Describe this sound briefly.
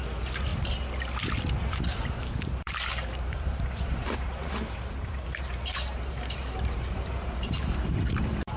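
Hands swishing lettuce and herb leaves through a steel basin of water: irregular splashes, drips and trickles over a low steady rumble.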